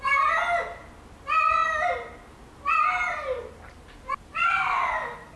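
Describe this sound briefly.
Male cat's mating call.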